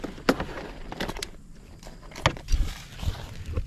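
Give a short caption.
Handling noise from a freshly landed snakehead (haruan) and a fish lip grip on gravelly grass: scattered clicks, rustles and knocks.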